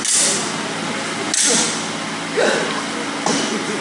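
Stage-combat weapon striking a shield in a rehearsed fight: four sharp knocks, the first two loudest.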